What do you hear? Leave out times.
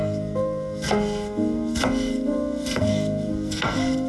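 Chef's knife slicing a tomato on a wooden cutting board.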